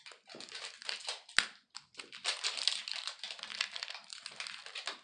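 Plastic toy packaging crinkling and rustling as it is torn open, with one sharp click about a second in.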